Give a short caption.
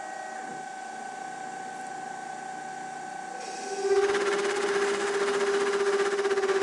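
Denford Orac CNC lathe running at 1100 RPM with a steady whine.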